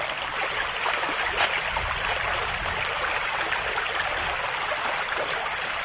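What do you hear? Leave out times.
Shallow floodwater running across a dirt road and through a bamboo fence trap.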